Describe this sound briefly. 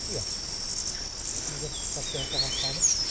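Insects chirring steadily at a high pitch, faint.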